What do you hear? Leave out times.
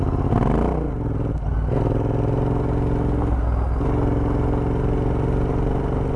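Royal Enfield Interceptor fitted with an 865cc big-bore kit, a parallel twin with high-flow headers and mufflers, running under way on the road.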